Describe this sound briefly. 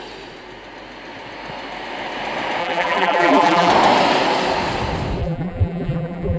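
Renault DeZir electric concept car on the track, with no engine sound.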